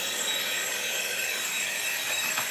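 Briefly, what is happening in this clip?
Corded stick vacuum cleaner running steadily, its motor giving a high whine over the rush of suction as the floor head is pushed over tile and a bath mat.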